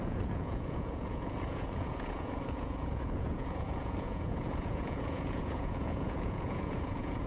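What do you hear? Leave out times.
A vehicle driving along a rocky dirt trail, heard from a camera mounted on its side: a steady low rumble of the engine and tyres rolling over dirt and gravel, with no change in pace.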